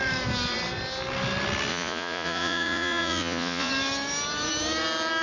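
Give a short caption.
Align T-Rex 600N RC helicopter's nitro glow engine and rotor screaming at high revs during aerobatic flight.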